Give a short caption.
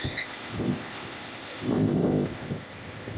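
Steady, even rush of ocean surf breaking on a sandy beach.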